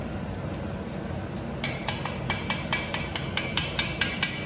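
Stainless steel strainer of deep-fried pork skin being shaken or tapped over a wok to drain the oil: rapid metal clinking, about five or six knocks a second with a ringing note, starting about two seconds in over a steady low hum.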